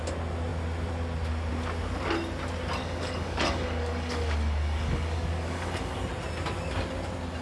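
JCB tracked excavator's engine running steadily while it swings a loaded bucket over a tipper truck and dumps red soil into the bed. A few clanks come just before a sharp bang about three and a half seconds in, as the load drops into the truck, and then it runs on steadily as the bucket swings back to the pit.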